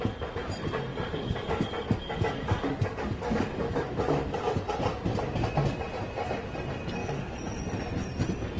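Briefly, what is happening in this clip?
Passenger train running along the track, heard from an open door of a coach.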